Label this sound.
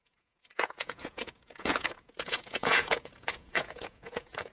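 card pack wrapper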